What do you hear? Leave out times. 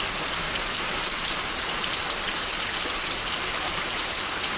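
Steady rain falling: an even, constant hiss with scattered sharper ticks of single drops striking.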